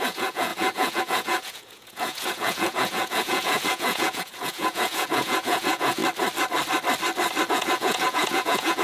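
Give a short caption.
The COMBAR multitool's handle saw, fitted with a Bosch jigsaw-type blade, cutting a notch into a wooden log with quick back-and-forth strokes.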